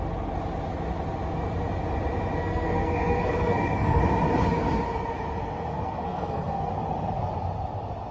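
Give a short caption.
A freight train of container wagons rolling past close by, a steady rumble with clattering wheels and swelling noise.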